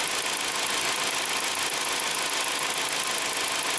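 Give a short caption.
2016 Nissan Versa's belt-driven A/C compressor running over the idling engine, heard close up in the engine bay: a steady mechanical whir with a faint steady whine, the normal sound of a healthy compressor on a new car.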